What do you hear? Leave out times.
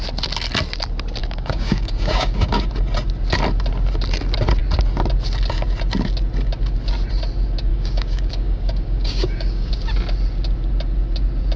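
Car engine idling while stopped, heard from inside the cabin as a steady low hum.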